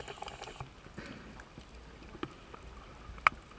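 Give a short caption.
Underwater bubbling and gurgling from a scuba diver's breathing, with scattered clicks and short bursts at irregular intervals over a low steady rumble.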